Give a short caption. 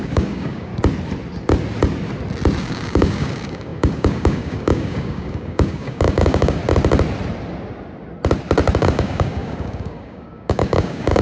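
Fireworks display.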